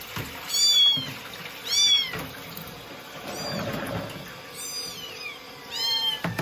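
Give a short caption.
Young kitten mewing in short, high, falling cries.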